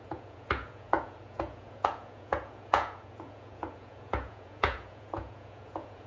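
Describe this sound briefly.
Kitchen knife chopping imitation crab sticks on a wooden cutting board.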